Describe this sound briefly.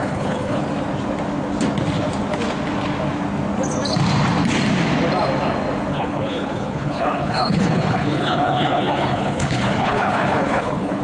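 A futsal ball being kicked and bouncing on a hard indoor court, many sharp knocks scattered through, with players' voices calling out at several points.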